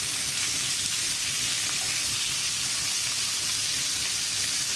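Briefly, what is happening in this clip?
Rack of lamb searing in a very hot pan: steady sizzling as the meat's surface is sealed and browned.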